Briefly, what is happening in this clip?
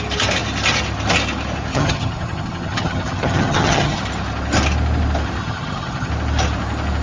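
Garbage truck engine running steadily, with repeated knocks and clanks throughout.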